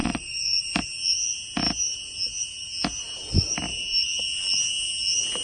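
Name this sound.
cicada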